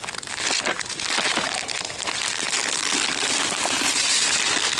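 A plastic packet of dry fishing groundbait crinkles as it is handled and opened. About a second in, the crumbly mix starts pouring from the packet into a plastic bucket with a steady rustling hiss.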